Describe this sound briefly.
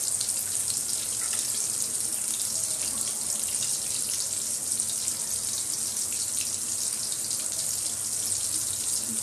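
Indian mackerel (bangda) shallow-frying in hot oil in a steel wok.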